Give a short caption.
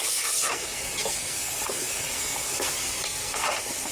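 A metal spoon stirs and scrapes raw chicken pieces into a hot chickpea masala in a metal pot, with scattered clicks of the spoon against the pot over a steady hiss of cooking.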